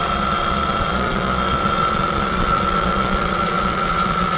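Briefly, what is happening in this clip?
A drone's electric motors and propellers whining steadily in flight, heard from the drone's own camera, with one strong high tone and several fainter steady tones that hold almost the same pitch.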